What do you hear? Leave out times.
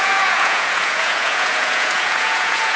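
Audience applauding with cheers and whoops.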